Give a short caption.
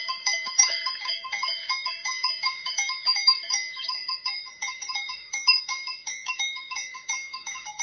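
Cowbells on cattle clanking and ringing irregularly, several bells at different pitches.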